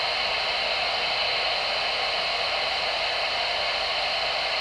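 Steady hiss of static from a Voyage CB base radio's speaker, with no station transmitting.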